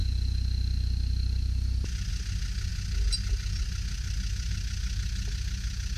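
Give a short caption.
Land Rover Discovery engine idling steadily.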